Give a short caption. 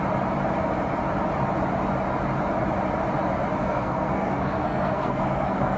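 Cabin noise of a Boeing 737-800 in flight, heard from a seat by the wing: the CFM56-7B turbofans' steady drone mixed with the rush of air past the fuselage, with a few held hums under it.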